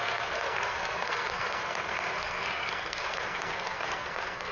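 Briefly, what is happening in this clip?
Audience applauding and cheering after an applause line in a speech. The clapping is dense and steady.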